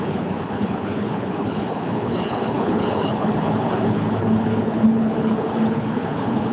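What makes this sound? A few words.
kitchen noise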